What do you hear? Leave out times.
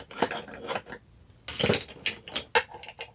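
Plastic toy knife cutting apart toy fruit and vegetables on a wooden cutting board. Short rasping tears as the pieces come apart, with irregular clacks and clinks of the hard plastic pieces being set down and dropped into a plastic basket.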